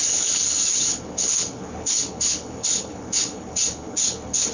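Aerosol cooking spray hissing from the can into a pie pan: one long spray of about a second, then eight short squirts in quick succession.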